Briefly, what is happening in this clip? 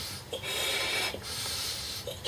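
A 90 cm (36-inch) Qualatex latex balloon being blown up by mouth: a series of breathy rushes as breaths are drawn in and blown into the balloon.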